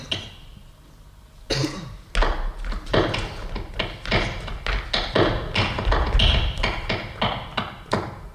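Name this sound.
percussive taps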